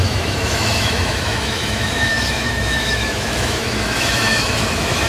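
Double-stack intermodal well cars rolling past on steel wheels: a steady rumble from wheels on rail, with faint thin wheel squeals and a short clatter of clicks near the end.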